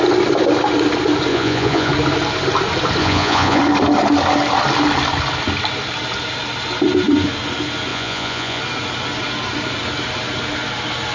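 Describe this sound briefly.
American Standard open-rim tank toilet flushing.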